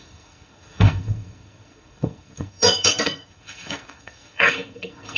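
A spoon knocking and clinking against a container, five or six separate sharp knocks, as a teaspoon of salt is measured and tipped into a marinade. The loudest knock comes about half a second in.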